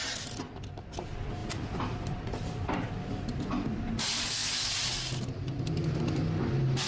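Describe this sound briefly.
Three hissing bursts from a pressurised nozzle played over the engine bay.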